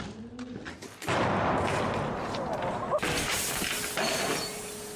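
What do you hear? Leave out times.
BMX bikes and riders hitting pavement in a quickly cut run of street-riding crashes, with clattering knocks and scrapes. The sound changes abruptly at each cut.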